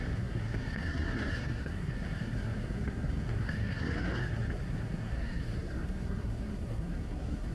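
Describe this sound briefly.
Wind rumbling on the microphone of a camera mounted on a stationary dirt bike.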